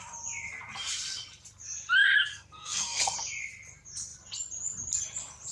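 Newborn macaque's thin, bird-like chirping cries, the calls of an infant wanting its mother. The loudest cry comes about two seconds in, with fainter chirps around it and a sharp click near the end.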